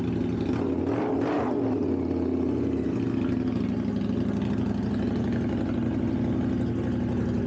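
Harley-Davidson Night Rod's V-twin engine idling loud, with a short blip of the throttle about a second in.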